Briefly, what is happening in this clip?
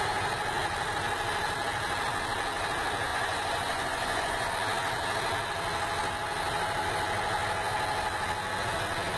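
Cab interior of a 1961 FNM truck running at highway speed: the diesel engine droning steadily with a deep rumble and a high whine.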